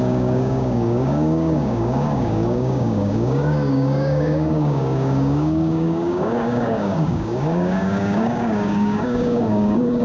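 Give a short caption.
Stand-up jet ski engine running at speed, its pitch rising and falling over and over as the throttle and load change while the craft crosses wakes, with water rushing and spraying.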